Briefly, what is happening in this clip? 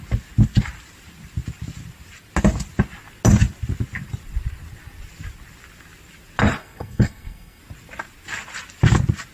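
Objects being handled and knocked about inside a concrete fire pit as it is cleared by hand: irregular sharp knocks and scrapes.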